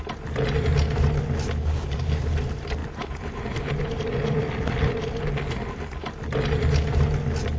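A small mechanism running with a steady whirring hum that swells and fades in slow cycles of about three seconds as it goes round.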